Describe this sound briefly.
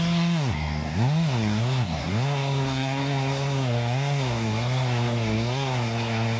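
Two-stroke chainsaw at full throttle cutting through a standing tree trunk in a felling cut.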